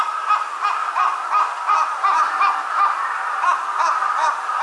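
Crows cawing, many short harsh calls repeating several times a second and overlapping one another.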